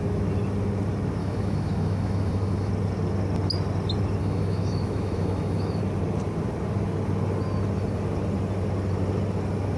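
Steady low engine drone in the background, with one sharp click about three and a half seconds in and a few faint, short high chirps.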